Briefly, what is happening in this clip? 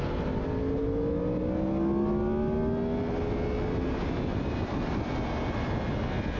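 Racing motorcycle's engine heard onboard at track speed.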